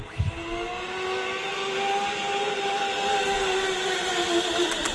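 Zipline trolley pulleys running along the steel cable as a rider goes down the line, after a few low thumps at the launch. It is a steady whine that rises a little in pitch, then falls away near the end.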